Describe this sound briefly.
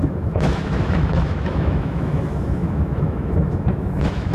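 Aerial firework shells bursting in the distance.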